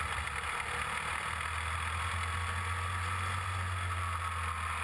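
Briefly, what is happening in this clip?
Caged dirt-track racing kart's small engine running at low speed, heard from a camera mounted on the car: a steady drone under a constant rush of noise, its pitch shifting up and down a little now and then.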